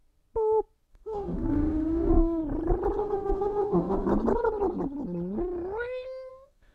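A cat's short meow, then one long drawn-out yowl of about five seconds that wavers up and down in pitch and rises to a higher held note at the end.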